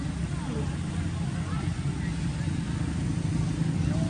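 A steady low rumble, such as a motor or traffic makes, with a few faint short chirps scattered over it.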